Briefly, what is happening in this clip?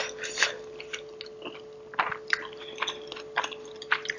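Close-miked chewing and wet mouth smacks of someone eating soft Indian food such as dosa and paneer curry.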